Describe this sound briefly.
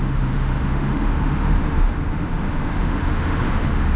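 First-generation Toyota Yaris heard from inside the cabin while driving: its engine runs under a steady haze of tyre and road noise. The engine note shifts as the car slows and speeds up.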